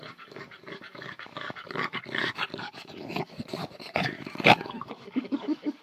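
A bulldog snuffling and breathing noisily right up against the phone, with rubbing noises and a sharp knock about four and a half seconds in as the phone is bumped. Near the end comes a quick run of short grunting breaths.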